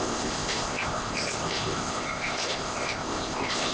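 A few faint, irregular clicks of a metal fork touching a plate during eating, over quiet room tone.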